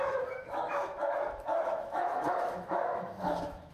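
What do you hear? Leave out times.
A dog barking repeatedly.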